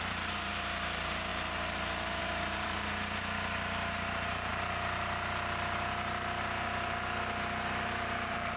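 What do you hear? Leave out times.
Newly assembled engine-driven portable band sawmill cutting lengthwise through a log, its engine running steadily under load.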